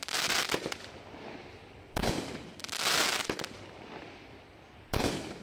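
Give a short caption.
Bright Star 'Traffic Jam' (BS8041) firework going off.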